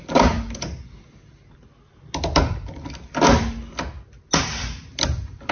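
Lazy-tongs pop rivet gun being pumped to set a blind rivet, its steel scissor linkage clacking with each stroke: a string of sharp metallic clacks, with a pause of about a second and a half starting about a second in.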